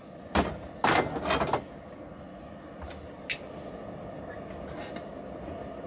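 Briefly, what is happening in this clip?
Metal clicks and clinks from a camping stove's wire pot supports and burner being handled and set down on the gas canister. Scattered light ticks.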